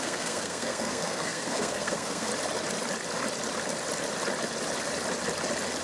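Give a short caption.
Water splashing and trickling steadily down the stacked basins of a multi-level polyresin tree-trunk outdoor fountain.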